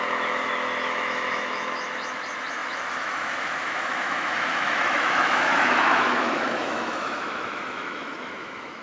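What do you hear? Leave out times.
A three-wheeler auto-rickshaw drives past close by.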